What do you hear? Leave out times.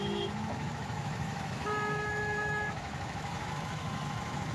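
Gridlocked street traffic, with engines of motorbikes, auto-rickshaws and cars running at a standstill in a steady low rumble. Vehicle horns honk now and then.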